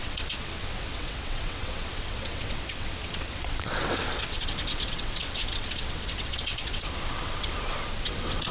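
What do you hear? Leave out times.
Computer keyboard being typed on: irregular runs of short, sharp key clicks with pauses between words, over a steady low hum.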